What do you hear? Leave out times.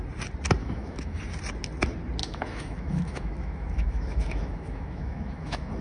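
Hoof knife paring the sole and frog of a horse's hoof, making irregular short slicing and scraping strokes with sharp clicks.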